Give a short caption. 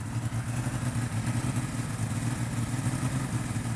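Supercharged Kawasaki Z1300 liquid-cooled inline-six, boosted by an Eaton Roots blower from a Mercedes SLK with Bosch K-Jetronic injection, idling steadily.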